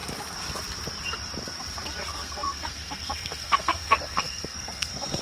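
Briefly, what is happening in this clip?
A flock of chickens clucking softly and intermittently as they forage.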